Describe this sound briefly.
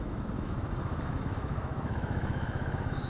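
Royal Enfield Classic 350's single-cylinder engine running steadily while riding through traffic, heard from the rider's position.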